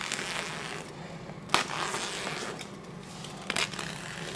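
Utility knife cutting open a woven polypropylene bag: scratchy slicing strokes through the fabric, broken by three sharp clicks about two seconds apart.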